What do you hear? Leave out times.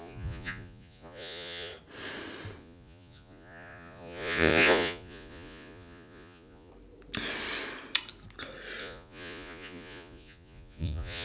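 Close-miked chewing and wet mouth sounds of someone eating dhido with sisnu (nettle) curry, broken by several noisy breaths.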